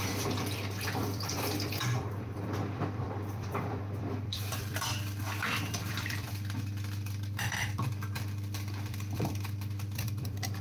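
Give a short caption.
Kitchen clatter of utensils and dishes.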